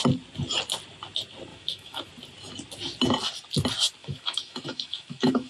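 Close-miked chewing and wet mouth smacks on a mouthful of curry rice, with fingers squishing and pressing rice against a plate. The clicks and smacks come irregularly, a few louder than the rest.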